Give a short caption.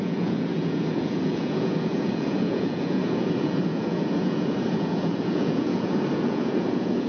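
A long freight train of covered sliding-wall boxcars rolling past close by: a steady, loud rumble of steel wheels on the rails that holds even throughout.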